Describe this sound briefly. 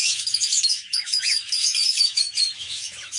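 Many caged birds in an aviary chirping rapidly and continuously, high-pitched and dense, with an occasional sharp click.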